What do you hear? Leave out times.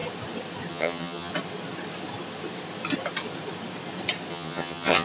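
Automatic chain making machine running.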